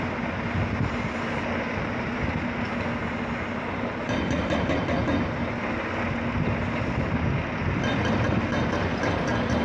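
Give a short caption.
Heavy diesel demolition machinery, a Volvo tracked excavator and a mobile rubble crusher, running with a steady hum.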